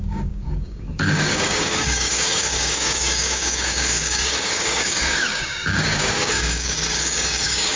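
Evolution 165 mm TCT multi-material circular saw cutting through a pipe. It starts suddenly about a second in, dips briefly around the middle, carries on cutting, and winds down near the end.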